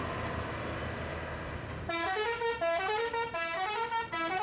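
Primajasa bus passing with its engine and tyres running, then, about one and a half seconds in, its multi-tone "telolet" horn plays a quick tune of rapidly changing notes for about three seconds, ending with one short extra blast near the end.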